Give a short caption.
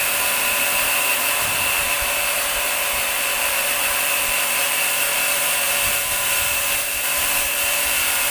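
Pressure washer pump running steadily with a constant whine, its high-pressure water jet hissing onto wet pigs and concrete.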